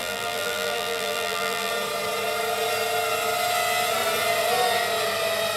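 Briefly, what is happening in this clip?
Racing quadcopter's four Emax MT2204 2300 kV brushless motors spinning Gemfan 5×3 three-blade props, giving a steady whine made of several tones.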